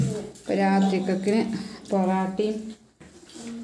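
A woman talking, in two short phrases, with a sharp knock at the very start.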